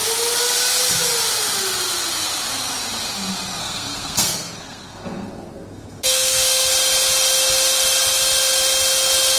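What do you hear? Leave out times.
Electric router motor on a uPVC copy routing machine whining.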